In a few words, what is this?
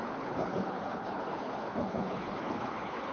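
wind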